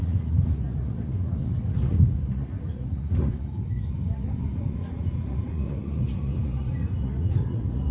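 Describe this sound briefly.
Inside a Vienna tram as it pulls away and runs along the track.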